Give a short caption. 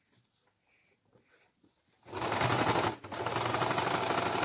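Electric sewing machine stitching a cloth face mask, topstitching close around its edge.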